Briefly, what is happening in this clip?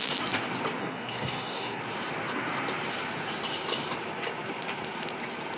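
Rough collie puppies' paws pattering and scrabbling across a paper pet-sheet floor, with light crinkly rustles.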